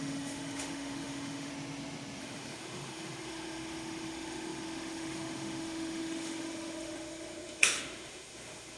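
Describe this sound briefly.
A sharp click.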